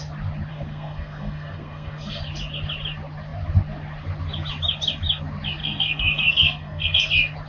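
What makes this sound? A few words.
bird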